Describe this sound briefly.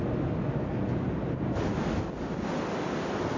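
Steady rush of wind buffeting the microphone mixed with rushing water, recorded aboard a moving river boat.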